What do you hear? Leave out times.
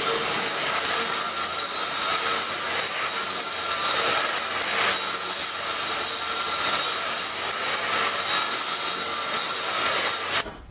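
Saw cutting wood, a steady grinding hiss in two long stretches that start and stop abruptly. Between and after them come a few light clicks and knocks.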